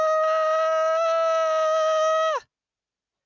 Speech > Solo speech
I made this sound when i remembered Deltarune tomorrow
I remembered Deltarune tomorrow can actually be said tomorrow (at the time of uploading), and I made this noise in response to brain